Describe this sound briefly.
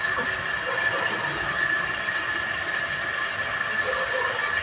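A straw-and-ember fire crackling faintly as it is stirred with a pole, under a steady high-pitched whine.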